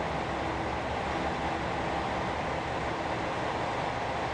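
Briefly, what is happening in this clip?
JR Shikoku 2000 series diesel railcar standing at the platform with its diesel engines running steadily.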